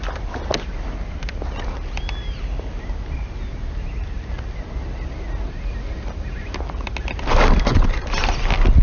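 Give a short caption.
Wind rumbling steadily on the microphone over open water.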